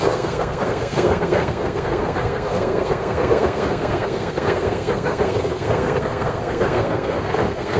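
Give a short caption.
Strong wind buffeting the microphone over choppy sea water, a steady fluttering rush with waves lapping beneath it.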